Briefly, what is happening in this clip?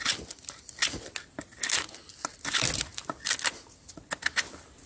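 Sami knife by Knivsmed Strømeng whittling shavings off a dead branch.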